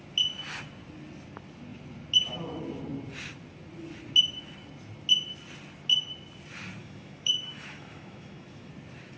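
Short high-pitched key beeps from the TSP-CV1 tissue processor's touchscreen as numbers are tapped in on its on-screen keypad: six beeps of the same pitch, spaced irregularly, one per key press.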